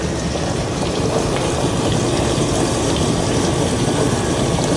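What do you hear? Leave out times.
Frigidaire dishwasher running a wash cycle, water spraying and sloshing steadily inside the tub, growing slightly louder. It runs without grinding, its drain pump motor newly replaced.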